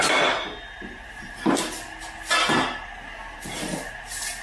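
Metal table legs clanking and knocking against one another and the workbench as they are handled: a handful of separate knocks, the loudest at the very start.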